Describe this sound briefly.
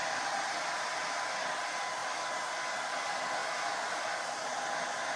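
Hand-held hair dryer running steadily, blowing a dog's wet coat dry: a continuous airy rush with a faint high whine under it.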